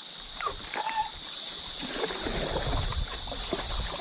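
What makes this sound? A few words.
river rapids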